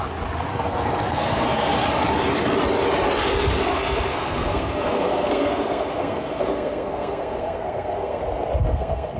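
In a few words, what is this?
skateboard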